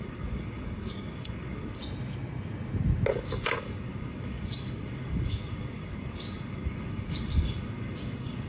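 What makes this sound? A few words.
bird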